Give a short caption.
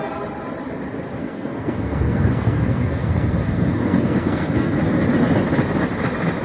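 Union Pacific diesel freight train passing below.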